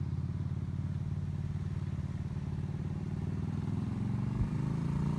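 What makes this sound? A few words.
motorcycle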